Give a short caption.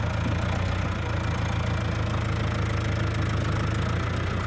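Renault 652 tractor's diesel engine running steadily.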